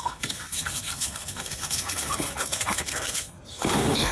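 Bull terrier panting in quick, rapid breaths as it trots along the pool edge, then a loud splash near the end as it leaps into the swimming pool.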